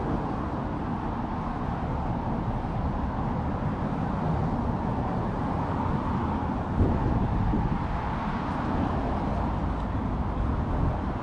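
Steady city street traffic noise: road vehicles running past, with a slight swell about two thirds of the way through as one comes closer.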